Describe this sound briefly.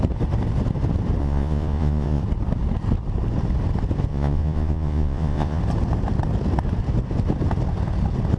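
Motorcycle running at highway speed, with wind rushing over the helmet-mounted microphone and engine noise.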